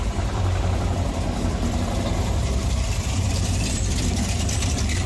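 Car engine running at low speed, heard from inside the cabin: a steady deep rumble.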